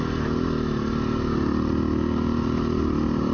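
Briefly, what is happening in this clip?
Enduro motorcycle engine, an HM Locusta, running under load on rough terrain, its note rising and falling with the throttle several times.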